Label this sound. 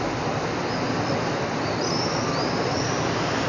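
ambience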